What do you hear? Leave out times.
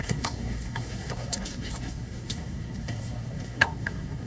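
Irregular light clicks and taps of parts being handled while a cold air intake is fitted in a car's engine bay.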